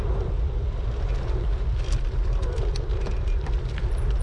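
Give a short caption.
Wind buffeting a GoPro's microphone while cycling: a steady low rumble mixed with road and tyre noise, with a few faint clicks.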